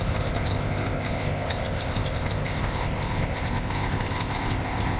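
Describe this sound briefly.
Peterbilt semi truck's diesel engine idling steadily, heard close up.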